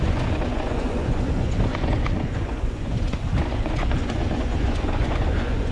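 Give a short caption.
Wind buffeting the camera microphone on a mountain bike descending a dirt trail at speed, with tyres rolling on dirt and the bike rattling over bumps.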